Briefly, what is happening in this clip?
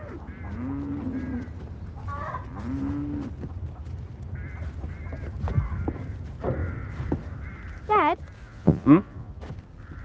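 Cattle mooing.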